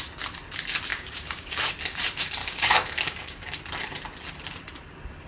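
Foil wrapper of a Panini Certified football card pack crinkling and tearing as it is ripped open by hand, in irregular crackling bursts that stop about half a second before the end.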